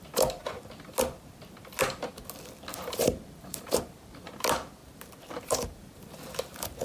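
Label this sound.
slime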